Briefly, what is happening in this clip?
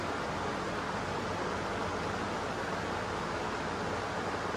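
A steady rushing noise with a low hum under it, unchanging in level throughout.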